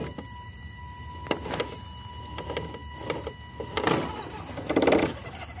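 Axial SCX10 RC crawler's electric motor and gears whining as it crawls over a dirt mound, with several short bursts of tyres scrabbling and crunching dirt.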